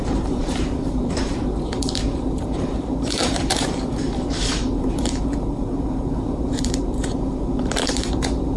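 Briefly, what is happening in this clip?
Thin plastic parachute canopy rustling and crinkling faintly as it is handled and a shroud line is threaded through its reinforced holes, with scattered sharp crackles.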